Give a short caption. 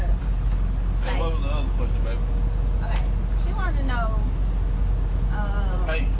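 Steady low rumble of a semi truck's engine and road noise, heard from inside the moving cab, with people talking over it.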